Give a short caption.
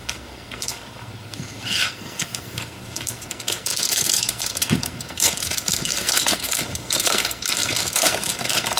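Baseball card pack wrapper being torn open and crinkled.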